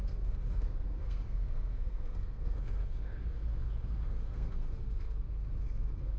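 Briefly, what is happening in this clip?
Open-top double-decker bus under way, heard from the top deck: a steady low rumble of engine and road noise, with wind buffeting the microphone.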